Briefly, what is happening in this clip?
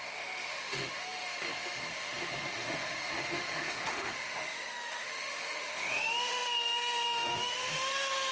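Philips electric mixer's motor running with its beaters churning thick choux-pastry dough, a steady whine with scattered knocks.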